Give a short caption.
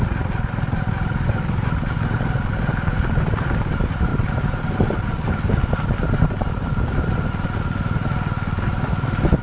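Motorcycle engine running steadily while riding along a dirt track, with a low rumble of road and wind noise.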